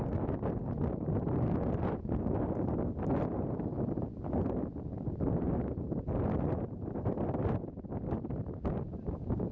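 Wind blowing across the microphone: a low, rushing noise that rises and falls with the gusts.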